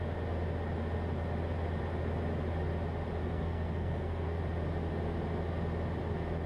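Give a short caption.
Jabiru light aircraft's engine and propeller running steadily in flight, a loud constant drone heard from inside the cockpit.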